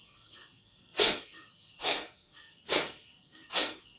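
Kapalbhati breathing: four sharp, forceful exhalations through the nose, about one a second, starting about a second in, each a short puff of air as the stomach is snapped inward.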